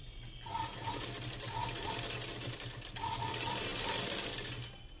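Durby domestic sewing machine running and stitching cloth. It starts about half a second in and stops shortly before the end.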